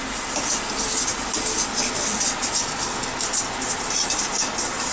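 PTFE thread-seal tape being stretched and wound by hand round a threaded fitting: faint, irregular scratchy rustling with small ticks.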